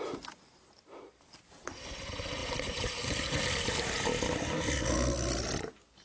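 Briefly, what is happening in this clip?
A few faint knocks.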